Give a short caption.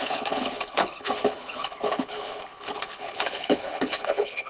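Scattered light clicks, knocks and rustling as a front-loading washing machine is handled and turned round to reach its back panel.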